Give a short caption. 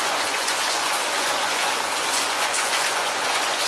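Steady rain falling and pouring off the edge of a corrugated roof, an even hiss of water with dripping patter.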